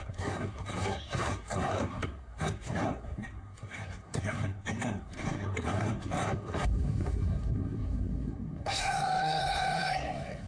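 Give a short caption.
Irregular knocks and scrapes on a plastic jar as a tabby cat paws at its lid.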